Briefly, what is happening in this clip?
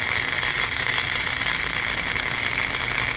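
Wire-feed welder arc crackling steadily as it welds steel angle iron.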